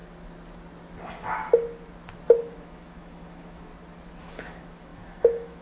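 Three soft, short taps on an iPad touchscreen, spaced irregularly and each with a brief ring, as the app's row counter is stepped forward, over a faint steady room hum.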